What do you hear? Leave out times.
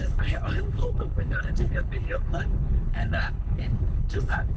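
Steady low rumble of road and engine noise inside a moving car's cabin, under conversation.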